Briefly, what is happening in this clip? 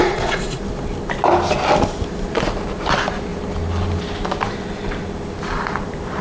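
Cardboard smartwatch packaging handled on a wooden tabletop.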